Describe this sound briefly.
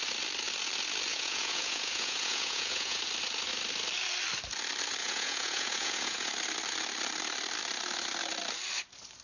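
Small 24-volt cordless mini chainsaw running steadily as it cuts through a tree branch.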